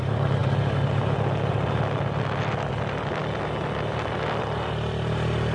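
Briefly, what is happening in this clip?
Motorcycle engine running as the bike rides along, a steady low drone whose pitch shifts a few times with the throttle, over wind and road noise.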